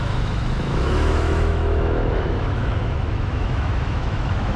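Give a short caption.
Street traffic heard from a vehicle driving through town: a steady low rumble of engine and road noise, with other motorbikes and cars passing.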